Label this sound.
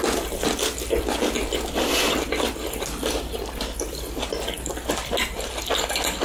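eating chicken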